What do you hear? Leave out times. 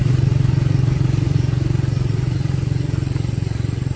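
Small motorbike engine running steadily under load as it tows a heavy log at low speed.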